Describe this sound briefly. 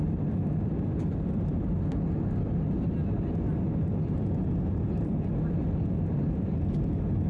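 Steady rumble inside the passenger cabin of an Airbus A320 rolling on the ground with its engines running.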